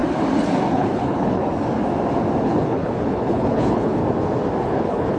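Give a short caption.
Lisbon Metro train running into an underground station and past along the platform.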